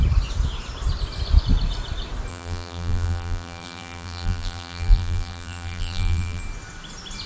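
Small songbirds at a feeder chirping and twittering in quick trills, over a gusty low rumble of wind on the microphone. A few faint, held wind-chime tones ring through.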